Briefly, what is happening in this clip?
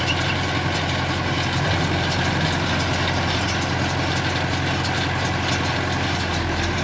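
Mahindra Yuvo 575 tractor's four-cylinder diesel running steadily while it drives a PTO-powered round baler baling paddy straw, with continuous fast clicking and rattling from the baler's chain drive and rollers.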